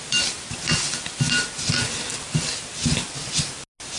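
Metal spoon stirring toasted sesame seeds and honey in a cut-glass bowl: a string of faint, irregular clinks of the spoon against the glass, some ringing briefly.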